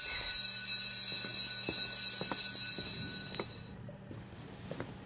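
An alarm bell ringing loudly and steadily, cutting off suddenly about three and a half seconds in; a few faint clicks follow.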